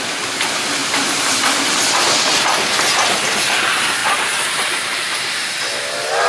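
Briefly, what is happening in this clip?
Steam train running past and away: steam hiss with clicks from the wheels on the rails.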